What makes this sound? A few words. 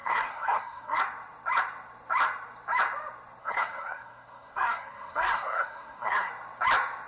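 guan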